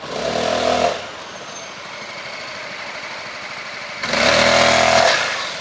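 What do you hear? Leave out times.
Honda Forza 350 scooter's single-cylinder engine through its stock exhaust, opening up in four loud bursts as it rides around close by, with a lower, uneven running sound between them.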